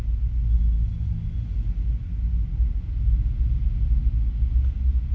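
Steady low background rumble with no clear events in it.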